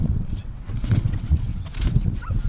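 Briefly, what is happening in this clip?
Wind buffeting the microphone with a low, uneven rumble, and a few sharp knocks as a steel wheelbarrow is handled and pushed back upright on the grass.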